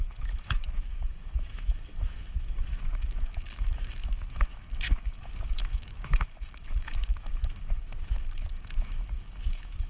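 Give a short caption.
Wind rumbling over the microphone of an e-bike ridden fast down a rough dirt trail, with frequent knocks and rattles from the bike jolting over bumps.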